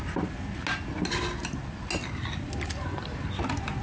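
Cutlery clinking against dishes: five or six light, irregular clinks, some leaving a short ring.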